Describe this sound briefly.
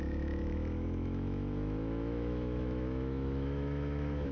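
Motorcycle engine running under way, its pitch repeatedly rising as it accelerates and falling back as the throttle eases or it shifts gear.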